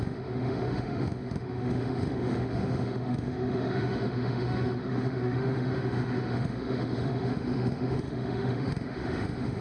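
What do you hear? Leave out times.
Inside the passenger cabin of a Hokuriku Shinkansen E7/W7-series train running at speed: a steady, even rumble and hum of the train's running noise.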